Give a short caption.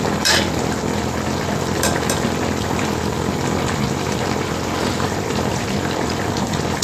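Mixed vegetables sizzling and bubbling in a little sauce in a metal wok.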